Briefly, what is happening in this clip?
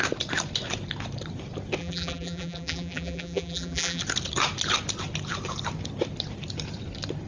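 Crisp french fries being bitten and chewed: rapid sharp crunches in clusters, with a few quieter gaps, played back at double speed.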